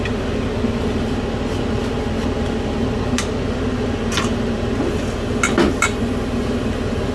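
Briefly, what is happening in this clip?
Cookware clatter at a frying pan: a glass bowl and a mesh strainer knocking on the pan.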